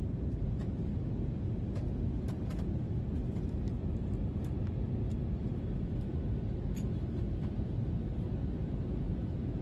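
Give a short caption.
Steady low cabin noise inside an Airbus A320neo airliner on its landing approach: engine and airflow noise, even in loudness, with a faint steady hum under it.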